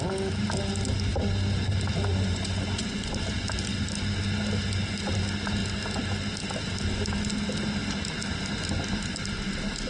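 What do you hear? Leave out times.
Underwater ambience heard through an action camera's waterproof housing: a steady low hum with scattered faint clicks and crackles.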